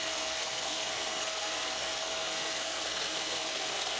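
GMC Sierra's 350 small-block V8 idling steadily, heard close up in the open engine bay, with a steady whine running through it. The engine holds an even idle with no revving.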